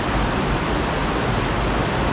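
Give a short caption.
Waterfall rushing steadily, heard from close by at the top of the drop.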